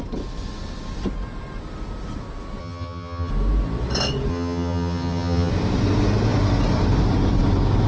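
Car engine and road noise heard from inside the cabin, quiet while stopped and then rising as the car pulls away from the light about halfway through. A few light clicks early on and one brief sharp sound about four seconds in.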